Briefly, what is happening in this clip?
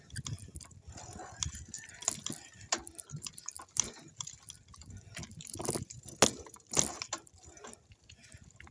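Mountain bike rattling and knocking over a rough off-road trail: irregular clicks and knocks over a low rumble.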